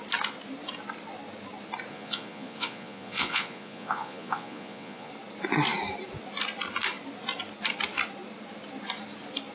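Computer keyboard keys and mouse buttons clicking irregularly, with one louder thump about five and a half seconds in.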